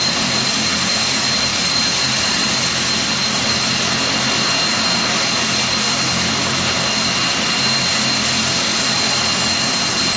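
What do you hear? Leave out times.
Rolls-Royce Tyne turboprop engines of a Vickers Vanguard airliner running steadily in a ground run, a constant high whine over a low drone.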